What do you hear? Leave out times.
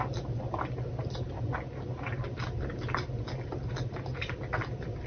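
Close-miked chewing of a mentaiko rice ball: a stream of small, sharp wet mouth clicks and smacks, a few louder than the rest, over a steady low hum.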